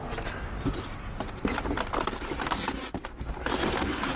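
Cardboard box and molded pulp packaging being handled as items are lifted out, giving irregular knocks, taps and rustles.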